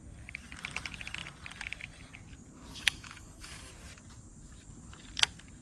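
Light rustling and small clicks of an angler handling a baitcasting rod and reel while moving through wet grass, with two sharp clicks, the louder one about five seconds in.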